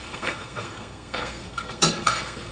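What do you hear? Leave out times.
Cutlery clicking and scraping against serving trays and plates while eating, in scattered short clicks.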